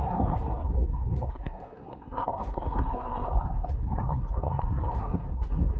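Underwater sound picked up by a submerged camera: a muffled rumble and gurgling of water moving around it, with scattered sharp clicks, dipping briefly a little after one and a half seconds in.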